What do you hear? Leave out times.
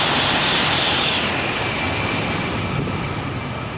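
E5 series Shinkansen passing through the station at high speed.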